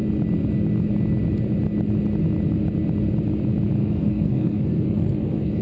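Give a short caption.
Cabin noise of a Boeing 747-400 climbing after takeoff: its General Electric CF6-80C2 engines at climb power, heard inside the cabin as a steady drone with a low hum and a faint high tone.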